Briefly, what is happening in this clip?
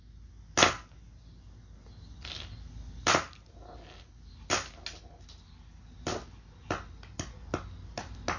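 Steel claw hammer striking a small iron-bearing rock on concrete, breaking it into fragments.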